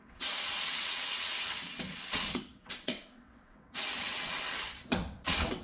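Hand-held pneumatic tool on a compressed-air hose, used to fit a nut plate to an aluminium firewall. It gives two long bursts of air hiss, each followed by a few sharp clicks.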